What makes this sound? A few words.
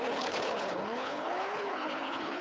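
race car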